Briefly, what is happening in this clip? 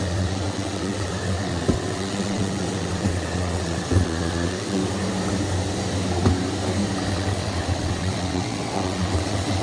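Shark Navigator Lift-Away Professional upright vacuum cleaner running steadily as it is pushed back and forth over a rug.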